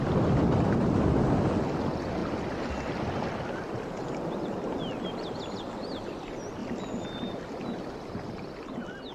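Rushing water, like a stream, swelling about half a second in and slowly fading, with small birds chirping over it in the second half.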